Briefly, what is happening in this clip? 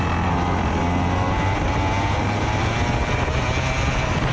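Racing kart's engine at race pace, heard onboard, its pitch rising and falling again and again as the kart accelerates out of bends and slows into them.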